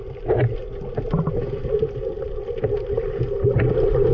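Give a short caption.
Underwater camera audio.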